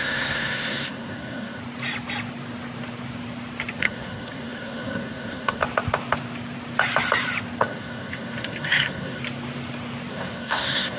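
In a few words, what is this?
power drill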